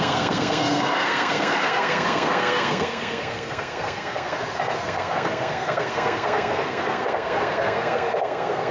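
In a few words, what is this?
train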